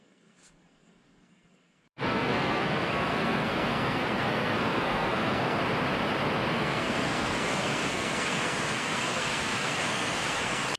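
Heavy rain pouring down, heard from inside a metal barn: a loud, even hiss that starts abruptly about one and a half seconds in and cuts off abruptly just before the end.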